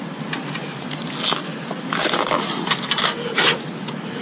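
A handful of short, irregularly spaced clicks and clinks of small metal hardware being handled while a bolt-on bracket is fitted under a motorcycle's tail.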